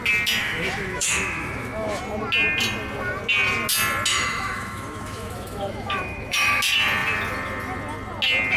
Castello, Venezia, Italie - Arsenale
Sound Installation at the Biennale Arsenale, Zoom H6